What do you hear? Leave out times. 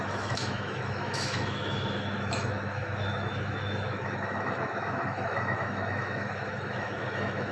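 Electric pipe ring-bending roller machine running with a steady hum as stainless steel pipe is rolled into rings. There are a few sharp metallic clinks.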